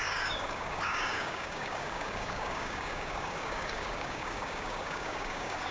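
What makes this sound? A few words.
animal calls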